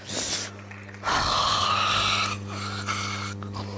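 A woman's loud breathy sigh close to the microphone about a second in, lasting over a second, followed by a shorter breath out, over a steady low hum.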